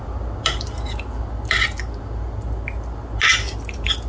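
A spoon working sauced cannelloni on a plate: four brief, soft clicks and squishes, the loudest about three and a half seconds in.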